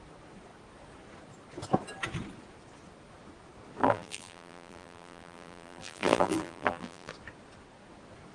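Light clicks and taps from metal tweezers and a soldering iron tip handling a small memory chip on a work mat. They come in three short clusters, the longest near the end, over a faint steady hiss.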